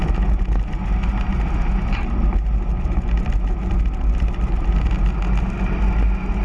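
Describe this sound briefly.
Loud, steady rush of wind buffeting the microphone of a handlebar-mounted camera on a mountain bike descending fast, mixed with the rolling noise of its hard-inflated all-terrain tyres on asphalt.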